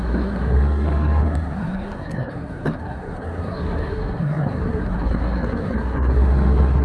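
Tractor-trailer's diesel engine and road noise heard inside the cab, a steady low rumble that swells twice. A sharp click about two and a half seconds in.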